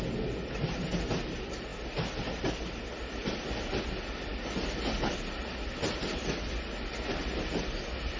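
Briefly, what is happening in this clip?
Electric model train running on its track, a steady rattle and rumble of small wheels and motor as a diesel locomotive and its boxcars roll past.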